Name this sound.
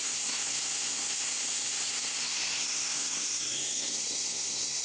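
air jet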